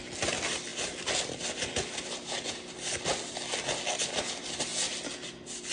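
Paper napkin rustling and crinkling while hands are wiped with it: a steady, irregular run of soft crackles.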